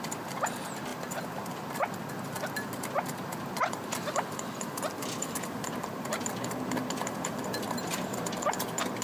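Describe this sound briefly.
Red-legged partridges pecking feed pellets from a bowl.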